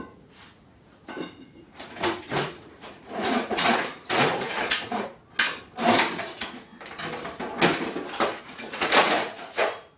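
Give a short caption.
Sheet-metal desktop computer case being bashed and wrenched apart: irregular metal clanks, scrapes and rattles of loose panels and parts.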